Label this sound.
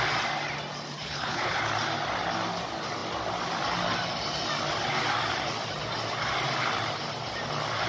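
motorcycle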